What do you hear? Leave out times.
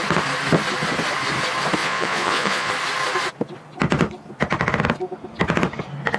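Hand wood chisel cutting into an old chair rail: a run of sharp, irregular knocks and cracks as the blade bites and chips split off.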